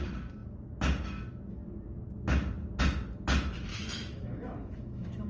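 Blacksmith's hammer striking red-hot iron on an anvil during a borax-fluxed forge weld: two sharp blows, a pause, then three more in quick succession, each with a short ring.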